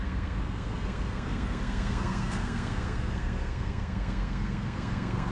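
Street traffic: vehicle engines running, a steady low hum under general road noise.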